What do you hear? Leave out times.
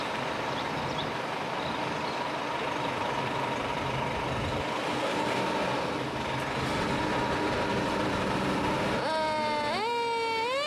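1998 Freightliner FL106/Pierce fire engine's diesel running as it pulls out.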